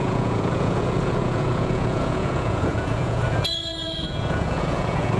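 Motorcycle engine running steadily at low speed, with a short horn blast lasting about half a second nearly three and a half seconds in.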